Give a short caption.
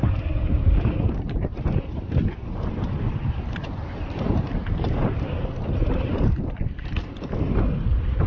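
Wind rushing over the microphone as a Nukeproof mountain bike rolls over a dirt jump line, with tyres on loose dirt and many short clicks and rattles from the bike.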